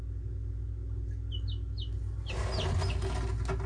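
Young Cinnamon Queen chicks peeping: short high peeps begin about one and a half seconds in and come more often toward the end. About halfway through, rustling and handling noise joins them in the wood shavings. A steady low hum runs underneath.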